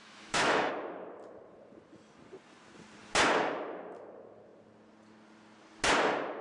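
Three shots from a Smith & Wesson Model 10 .38 Special revolver, about two and a half to three seconds apart, each trailing off in a long echo.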